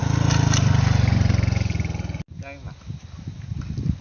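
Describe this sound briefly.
A motor running.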